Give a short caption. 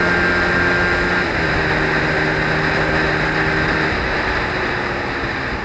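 Sport motorcycle engine running steadily at cruising speed with wind rush.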